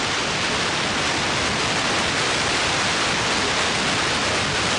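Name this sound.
static noise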